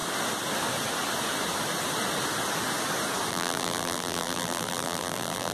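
Waterfall's steady rushing noise of falling water, with no pauses or changes.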